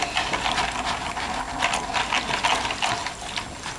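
A small coil whisk stirring gelatine into hot water in a plastic bowl: quick, irregular clicks and scrapes of the wire against the bowl, with the liquid splashing.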